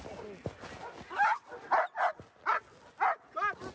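A dog barking about six times, starting about one and a half seconds in, in short sharp barks roughly half a second apart.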